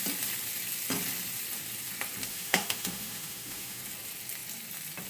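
Chopped onions sizzling as they fry in hot oil in a kadhai, with a steel ladle scraping and knocking against the pan several times as they are stirred. The sizzle slowly fades.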